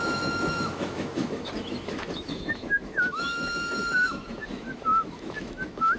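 A steam locomotive's whistle blown twice: two steady blasts about a second long, some three seconds apart. Birds chirp in the second half.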